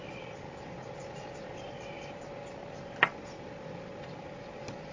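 Handling of an old electric drill's opened housing and motor parts: one sharp click about halfway through and a faint one near the end, over a steady hum and faint insect-like chirping.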